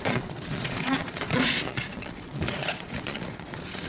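Cardboard card-collection box being handled and opened: scattered light scrapes, rustles and clicks of the packaging, with one sharper knock about one and a half seconds in.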